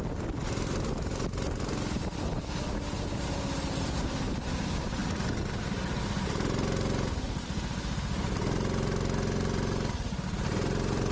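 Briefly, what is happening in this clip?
Go-kart engine running at speed through a lap, its pitch climbing and dropping over and over as the throttle is opened and lifted.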